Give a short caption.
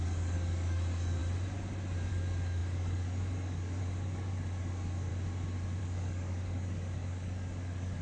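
Diesel engines of a Komatsu PC200 excavator and a loaded hardtop pickup running steadily as both crawl through deep mud, with a strong low hum.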